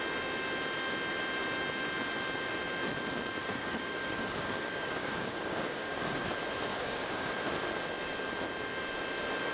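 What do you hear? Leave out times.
TechOne Mercury RC plane's electric motor and propeller, heard from the onboard camera.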